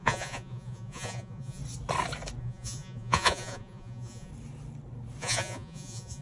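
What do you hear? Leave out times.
Plastic PET transfer film being handled, crinkled and tapped while white heat transfer powder is shaken over it: irregular clicks, taps and rustles, busier in stretches, over a low steady hum.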